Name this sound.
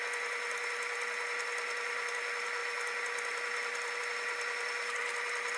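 drill press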